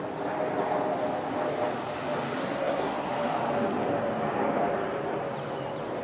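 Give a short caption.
Steady chorus of insects: a high, continuous shrill over a dense buzzing hiss.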